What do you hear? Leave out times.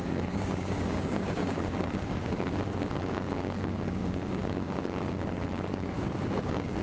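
Twister Quattro quadcopter's electric motors and propellers running steadily in flight, a low hum under wind rushing over the on-board camera's microphone.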